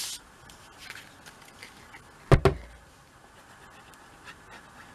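Paper-crafting handling noises: a sheet of cardstock brushing across the work mat, then two quick sharp knocks on the tabletop about two and a half seconds in as a bottle of liquid glue and the card are handled.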